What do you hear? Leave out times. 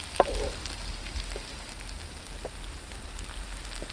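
Sliced onions, chillies and ginger frying in coconut oil in an iron pan: a steady sizzle with scattered sharp pops and clicks.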